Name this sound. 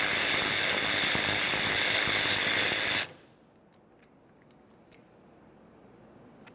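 power driver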